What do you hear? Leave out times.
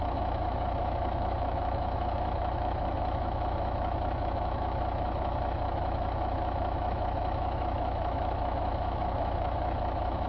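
2006 Caterpillar C13 inline-six diesel engine idling steadily, with no change in speed.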